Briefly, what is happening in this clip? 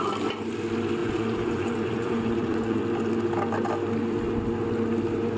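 Table-top wet grinder running, its motor humming steadily as the stone rollers grind soaked urad dal into batter.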